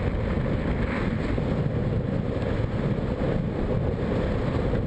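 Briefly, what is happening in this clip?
Wind buffeting an action camera's microphone while a kiteboard planes fast over choppy water: a loud, steady rush with no let-up.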